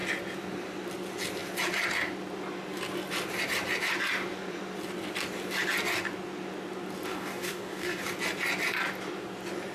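Kitchen knife cutting through raw slab bacon on a wooden cutting board, in four short bursts of quick rasping strokes with brief pauses between.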